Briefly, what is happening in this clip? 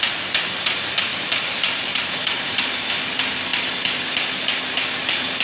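CHM-1400 rotary paper sheeter running at speed as it cuts paper rolls into sheets.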